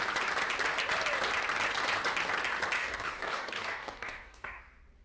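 Small seated audience applauding, a dense patter of many hands clapping that fades away about four and a half seconds in.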